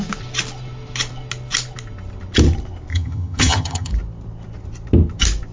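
Ferrocerium rod scraped hard and fast down the exposed spine of a 5.11 Ferro knife, throwing sparks. It is a string of about eight sharp, irregular strokes, several landing with a knock, the loudest about two and a half seconds in.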